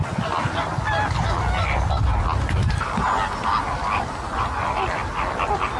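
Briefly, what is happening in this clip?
A flock of greater flamingos calling: a continuous chorus of overlapping goose-like honks and chatter.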